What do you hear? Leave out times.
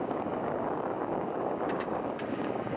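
Kubota U25 mini excavator's diesel engine running under load as the machine works its arm and swings, with wind buffeting the microphone.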